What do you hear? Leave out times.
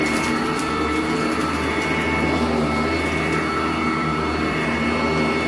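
Sanitaire SC886 commercial upright vacuum running steadily on carpet, a constant motor whine over a low hum.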